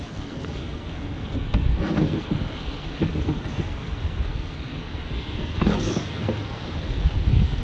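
Wind buffeting the microphone in uneven gusts over a choppy sea around a kayak.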